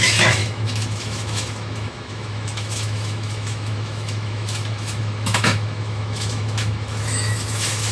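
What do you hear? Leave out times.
Dishes and utensils handled at a kitchen counter.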